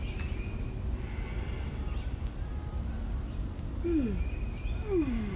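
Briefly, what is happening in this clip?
Outdoor background.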